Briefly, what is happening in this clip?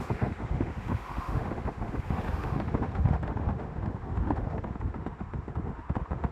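Road and wind noise of a moving car, with wind buffeting the microphone in an uneven rumble.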